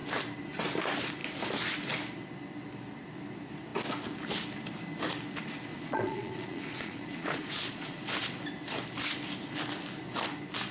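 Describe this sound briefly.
Bread dough being kneaded by hand on a countertop.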